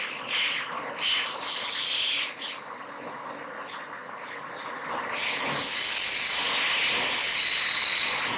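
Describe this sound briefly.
Loud running noise of an R160 subway car moving through a tunnel: wheels rumbling on the rails with high squealing tones.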